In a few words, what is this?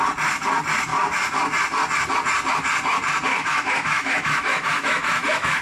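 hand saw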